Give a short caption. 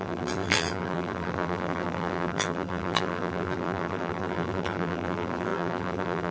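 A metal spoon clinking against a ceramic bowl and a glass bowl as chopped lychee is scooped from one into the other: a handful of scattered light clinks.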